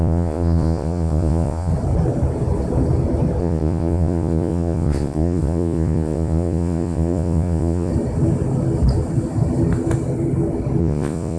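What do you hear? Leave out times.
ATR 72-500's Pratt & Whitney PW127 turboprop engines and propellers running at steady low power while taxiing, heard inside the cabin as a loud, even drone with a low steady hum.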